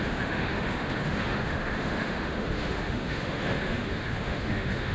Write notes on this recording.
London Gatwick airport, walk to the shuttle station. (Sony PCM D50, OKM2 binaural)